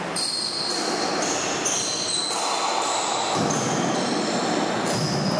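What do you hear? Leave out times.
Squash rally: players' court shoes squeak again and again on the wooden floor in short high chirps, with sharp knocks of the ball being struck and hitting the walls.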